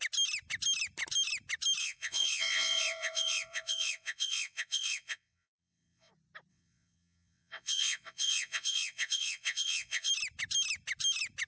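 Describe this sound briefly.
Grey francolin calling.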